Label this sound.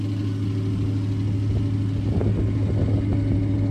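truck engine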